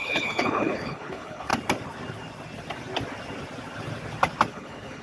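Miniature railway passenger car rolling along the track: a steady rumble of wheels on rail with sharp clicks every second or so from the rail joints. A high ringing tone carries over from before and fades out about a second in.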